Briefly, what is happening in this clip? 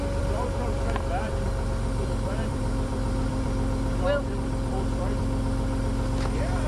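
A vehicle engine running steadily.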